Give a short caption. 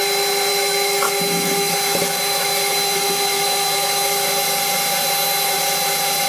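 Small metal lathe running steadily under power, its motor and gearing giving an even whine, while a small part is turned and filed in the chuck.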